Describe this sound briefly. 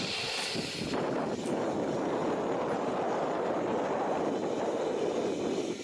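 Hunslet-built narrow-gauge saddle-tank steam locomotive Blanche hissing steam, with scattered light metallic clicks.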